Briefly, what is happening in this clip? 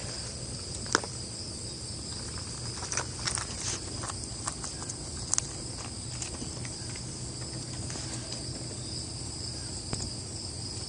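Steady high-pitched insect drone, with short irregular clicks and rustles of peanut shells as chipmunks pick peanuts out of a plastic bowl.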